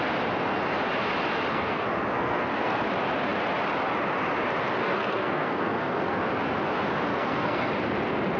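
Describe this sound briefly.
Harrier GR7 jump jet hovering.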